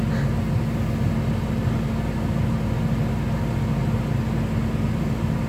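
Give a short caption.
Caterpillar 349F excavator's C13 six-cylinder diesel engine running steadily with a constant low hum as the machine lifts and swings a pulled stump.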